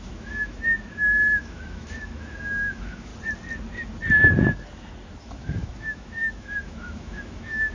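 A person whistling a string of short, high notes that stay close to one pitch, some held a little longer than others. About four seconds in there is a brief, louder low thump.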